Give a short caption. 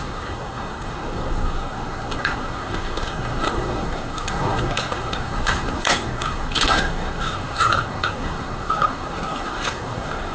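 Scattered, irregular light clicks and taps of a Dyson V10's plastic handle housing and small parts being handled and fitted back together.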